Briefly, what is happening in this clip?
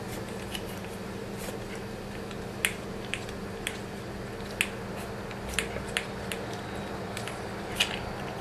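Small, irregular clicks and ticks of a hex screwdriver turning an M3 bolt as a nut is screwed into a 3D-printed plastic adjustment wheel.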